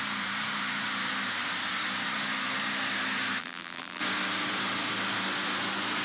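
Pulling tractor's engine running loud and steady at full power on a pull, its note stepping up slightly about three and a half seconds in.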